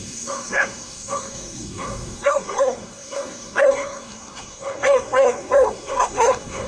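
A dog barking repeatedly in short, sharp barks, about a dozen in all. The loudest comes about three and a half seconds in, followed by a quick run of loud barks over the last three seconds.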